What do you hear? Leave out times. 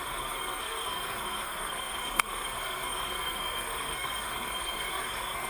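Steady jet aircraft cockpit noise in cruise: a constant rush of engine and airflow heard inside the canopy.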